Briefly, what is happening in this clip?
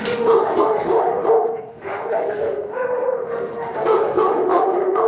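Many dogs barking at once without letup in a shelter kennel, a dense overlapping chorus.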